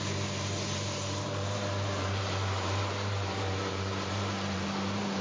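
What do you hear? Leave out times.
JCB Fastrac 4220 tractor's engine running steadily under load as it drives past with a Krone EasyCut front disc mower cutting grass, over a hiss.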